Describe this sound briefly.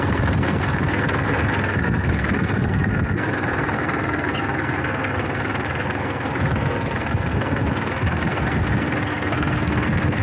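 Massey Ferguson tractor's diesel engine running steadily under load as it pulls a cultivator through a crop field, heard from the driver's seat, with slow swells in the low rumble.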